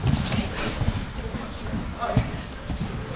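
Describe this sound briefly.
Grapplers rolling on training mats: scattered thuds and knocks of bodies hitting the mat, with shuffling and indistinct voices in the background.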